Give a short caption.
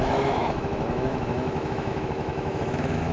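Two-stroke Yamaha Booster scooter engine heard from on board, running along over wind and road noise.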